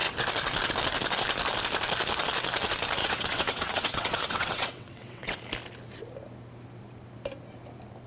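Ice rattling hard in a metal cocktail shaker, shaken fast for about five seconds, then the shaking stops and a few light metal clicks and knocks follow.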